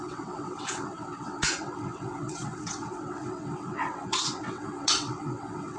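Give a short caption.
Perfume bottle's spray pump spritzing several times, each spritz a short hiss.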